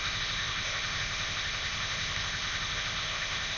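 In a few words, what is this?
lathe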